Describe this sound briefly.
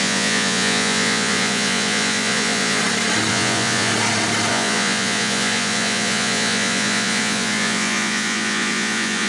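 Mazda 626 GF's 1.8-litre FP four-cylinder petrol engine being started.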